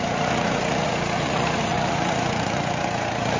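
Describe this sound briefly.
Petrol engine of a remote-controlled oil-electric hybrid mower running steadily as the mower cuts through tall grass and weeds.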